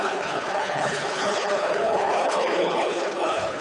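Roller derby skaters' wheels rolling and thudding on a sport court floor during a jam, under a steady murmur of crowd voices that echo in a large hall.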